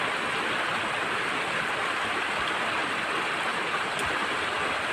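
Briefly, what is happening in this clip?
River water flowing over rocks: a steady, even rushing, with a few faint clicks.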